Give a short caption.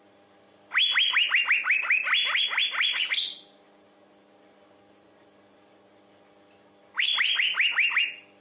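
Female Asian fairy-bluebird calling.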